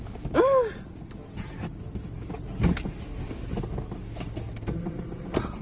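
Knocks and rustling of people shifting about on a car's seats, with a short pitched sound that rises and falls about half a second in and several sharp knocks later on.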